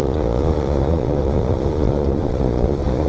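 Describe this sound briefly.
KTM Duke motorcycle running with its exhaust baffle removed, ridden along with the engine note slowly rising.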